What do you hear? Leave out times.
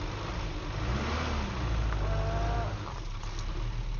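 A motor vehicle's engine running.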